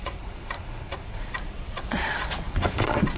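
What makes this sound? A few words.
wall clock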